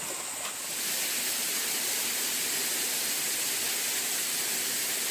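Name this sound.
waterfall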